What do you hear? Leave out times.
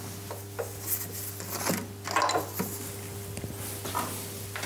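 Metal clicking and clinking as the drawbar of an Abene VHF-3 milling machine is turned to pull a horizontal milling arbor into the spindle taper.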